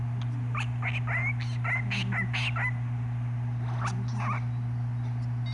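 Cockatiel chirping: a quick run of short, pitch-sliding chirps and whistles from about one to three seconds in, then two more a little later.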